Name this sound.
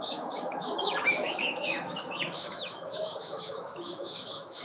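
birds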